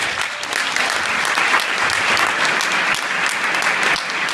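Audience applauding, starting abruptly and holding steady, with one nearby clapper's sharp claps standing out about three times a second.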